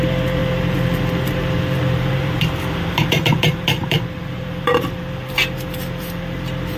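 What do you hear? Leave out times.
Stainless steel clinks and taps as soaked rice is put into a steel mixer-grinder jar: scattered quick clicks.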